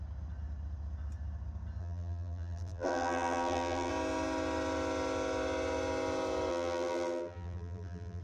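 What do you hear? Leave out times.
BNSF diesel freight locomotive passing with its engine rumbling low.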